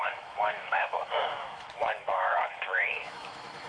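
A person talking over a telephone line, the voice thin and narrow in pitch range, trailing off about three seconds in.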